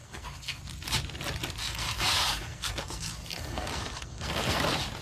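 Irregular rustling and crinkling, as of something dry or papery being handled, loudest about one and a half seconds in and again near the end.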